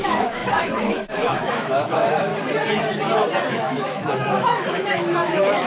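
Indistinct chatter of many people talking at once in a crowded room, with no single voice standing out.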